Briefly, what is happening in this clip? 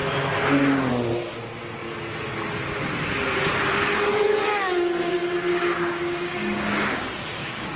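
A stream of sports cars and a motorcycle passing at speed one after another, each engine swelling as it approaches.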